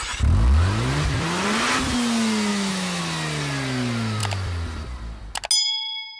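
A car engine revving up over about a second and a half, then winding slowly down. Near the end come a couple of mouse-style clicks and a bright notification-bell ding that rings on.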